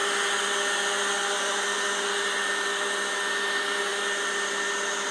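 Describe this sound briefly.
Handheld electric leaf blower running steadily at full blast, a constant whir of motor and fan over a rush of air, aimed at a hovering mini drone.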